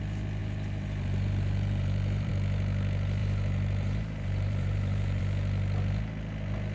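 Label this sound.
drill rig engine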